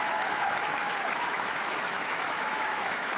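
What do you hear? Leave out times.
Large audience applauding steadily.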